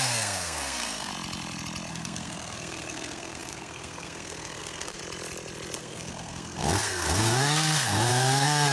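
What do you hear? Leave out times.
Stihl 018 two-stroke chainsaw cutting brush.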